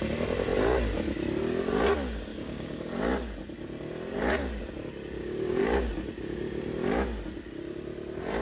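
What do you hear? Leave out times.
Honda RC213V-S 999 cc V4 engine on its first run.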